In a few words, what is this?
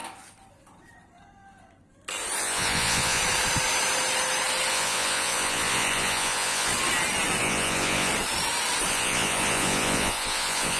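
angle grinder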